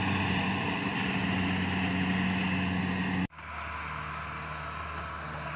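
Combine harvester's engine running steadily and loudly. About three seconds in, it drops abruptly to a quieter, lower engine hum.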